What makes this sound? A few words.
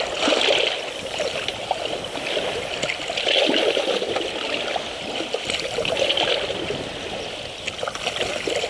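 sea waves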